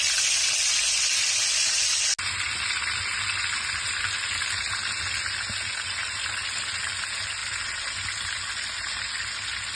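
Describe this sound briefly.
Fish coated in corn flour pan-frying in hot oil over a wood fire: a steady sizzle.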